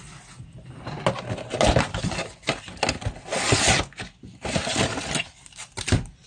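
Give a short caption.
A retail box of 2019 Topps Chrome Update baseball cards being torn open, and its foil card packs crinkling as they are pulled out and set down: irregular ripping and rustling with short pauses.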